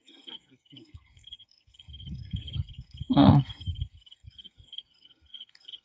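Insects chirping in a steady train of short high pulses, a few a second. One short, louder pitched sound comes about three seconds in.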